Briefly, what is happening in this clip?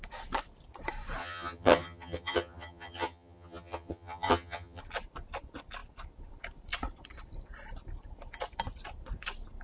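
Wooden chopsticks clicking and scraping against a ceramic rice bowl as fried rice is pushed into the mouth, with close chewing. The taps come fast and irregularly, with a few short rushing scrapes as rice is shovelled from the bowl's rim.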